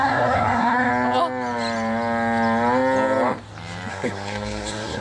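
A cow mooing: one long, drawn-out moo lasting about three and a half seconds that drops away at the end, then a second moo beginning just before the end.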